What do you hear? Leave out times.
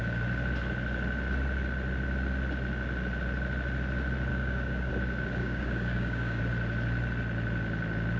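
Land Rover Discovery 2 Td5's 2.5-litre five-cylinder turbodiesel running as the vehicle drives along a rough stony track, with a steady high whine throughout.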